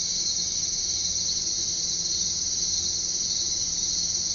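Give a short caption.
Crickets chirring in a steady, dense high-pitched chorus on a late-summer night, with a faint steady low hum underneath.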